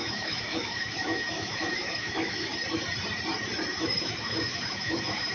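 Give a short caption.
Horizontal band sawmill running through a log: a steady high-pitched whine over a hiss.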